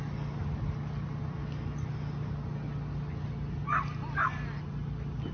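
A dog barking twice in quick succession about three and a half seconds in, over a steady low hum.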